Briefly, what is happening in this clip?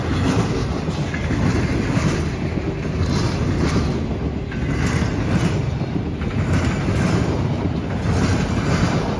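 Autorack cars of a freight train rolling past at close range: a steady rumble of steel wheels on rail.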